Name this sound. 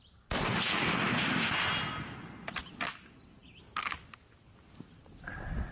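rifle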